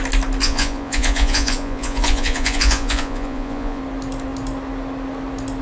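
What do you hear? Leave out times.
Typing on a computer keyboard in two bursts of rapid key clicks.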